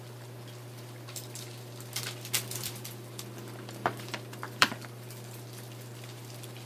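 Melting ice from an ice storm dripping and dropping off glazed branches and icicles: an irregular patter of sharp drips and ticks, thickest in the middle, with the loudest tick about four and a half seconds in.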